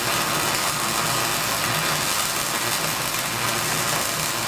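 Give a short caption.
MIG welding arc running on a steel snowplow blade.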